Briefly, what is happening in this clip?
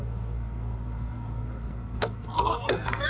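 A ball striking a set of plastic cricket stumps and knocking them over.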